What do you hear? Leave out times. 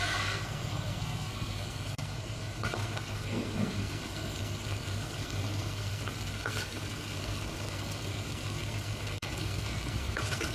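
A metal spoon clinks sharply a few times against the plate and the aluminium pot as pulao masala powder is spooned onto chicken cooking in the pot. Underneath run faint sizzling and a steady low hum.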